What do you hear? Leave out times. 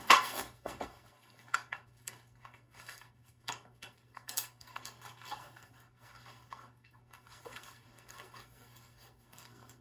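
Nylon webbing of a battle belt rustling and scraping as it is fitted and adjusted around the waist, with scattered clicks and knocks from its buckle and pouches.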